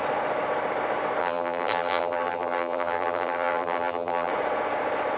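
Steady machine hum with a fine, fast flutter and a light click about one and a half seconds in.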